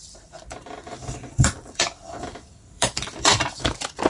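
Handling of folded paper and a bone folder on a cutting mat: faint paper rustling, then four sharp light clicks in the second half as the bone folder is set down and the paper is moved.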